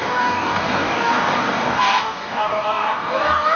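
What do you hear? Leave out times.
Sirens of responding fire and rescue vehicles, several wailing at once with their rising and falling pitches crossing each other.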